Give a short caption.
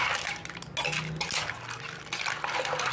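Metal spoon scraping and clinking against a clay mortar as a seafood salad with cockles in their shells is tossed and mixed.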